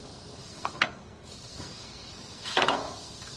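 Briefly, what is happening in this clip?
Steel smoker door being unlatched by its stainless handle and swung open.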